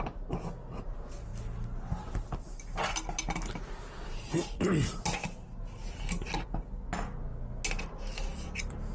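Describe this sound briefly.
Adjustable wrench clinking and knocking against the metal body of a lever mixer tap while the large nut holding its spindle is worked loose, with irregular metallic clicks and handling noise.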